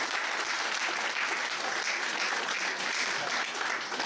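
Audience applauding, many hands clapping at once in a steady patter that begins to thin near the end.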